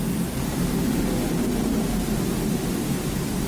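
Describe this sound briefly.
Steady low background rumble with a faint hiss, unchanging throughout.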